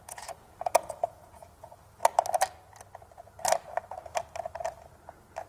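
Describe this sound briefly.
Small Phillips screwdriver driving a screw into the anchor-light mount, giving irregular light clicks and ticks as the screw turns. The clicks come in quick clusters.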